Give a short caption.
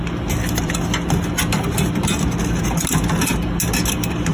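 Scattered light clicks and taps of a tower CPU cooler's plastic fan frame and metal wire retention clip being pried loose with a small flat-head screwdriver, over a faint steady hum.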